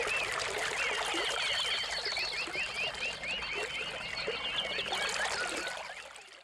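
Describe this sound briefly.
A chorus of chirping birds over a steady trickle of running water.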